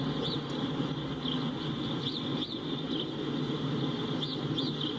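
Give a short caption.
Norfolk Southern coal train's cars rolling past with a steady rumble, while birds chirp over it again and again.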